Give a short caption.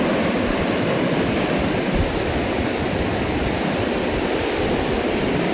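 Ocean surf breaking on a sandy, rocky beach, a steady wash of waves, with wind buffeting the microphone in uneven low gusts.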